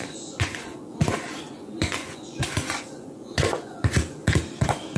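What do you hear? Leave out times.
A spoon knocking against a mixing bowl while brownie batter is stirred.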